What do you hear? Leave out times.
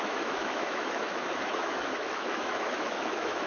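Shallow river running over stones.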